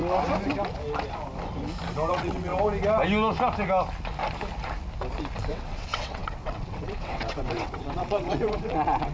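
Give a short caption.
Men's voices chatting and calling out indistinctly among a group of football players.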